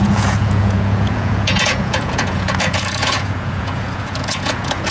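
Metallic clinks and scraping from a wrench working a 10 mm nut on the throttle linkage of a Harbor Freight Predator 212cc engine, busiest about two to three seconds in, over a steady low hum.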